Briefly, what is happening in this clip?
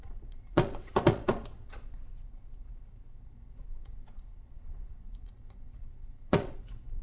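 Small metal clicks and taps as valve keepers are fitted with a clamp-type valve spring compressor.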